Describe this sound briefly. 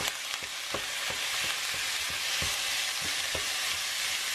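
Minced meat sizzling as it fries in a pan on full heat.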